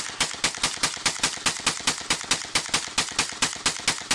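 Rapid gunfire: a long string of evenly spaced shots, about six a second, that stops abruptly at the end.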